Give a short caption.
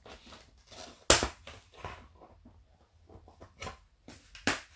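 Handling noise from a plastic action-figure sword: a few sharp clicks and knocks.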